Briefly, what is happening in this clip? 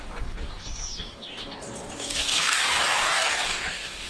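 Outdoor cooking sounds under chirping birdsong.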